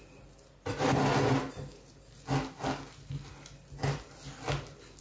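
Hands kneading crumbly butter and flour dough in a ceramic bowl: soft rubbing and scraping of dough and fingers against the bowl. One longer, louder scrape comes about a second in, followed by several short ones.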